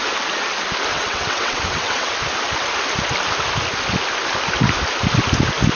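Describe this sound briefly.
Shallow river rushing steadily over stones.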